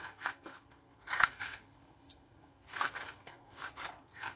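Small curved-bladed scissors snipping slits into a sheet of paper in short separate cuts. The loudest snips come about one and a half seconds in, and a run of quicker snips comes near the end.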